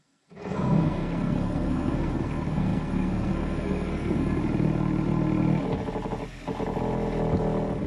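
A motor starts abruptly and runs loudly for about seven seconds, its high whine spinning up at the start and winding down as it stops near the end.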